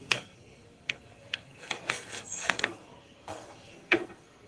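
Small metal engine parts clicking and clinking as a gear is handled and fitted onto a shaft in a motorcycle's opened crankcase: a string of sharp, separate ticks, the loudest about four seconds in.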